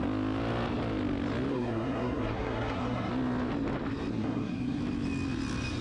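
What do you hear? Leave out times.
Honda CRF250F air-cooled four-stroke single-cylinder dirt bike engine running hard at close range, its pitch rising and falling as the throttle is worked through the track's turns.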